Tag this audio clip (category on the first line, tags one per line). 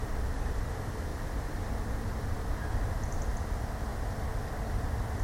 Soundscapes > Nature
nature
soundscape
phenological-recording
field-recording
meadow